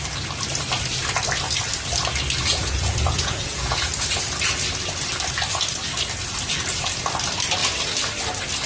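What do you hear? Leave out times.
Rainwater running off a terrace and splashing steadily onto wet ground in light rain, with many small drips scattered through it.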